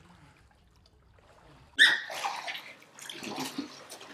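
Pool water splashing and sloshing as a dog swims and scrambles out of the pool; faint for the first two seconds, then a sudden loud splash and continued splashing.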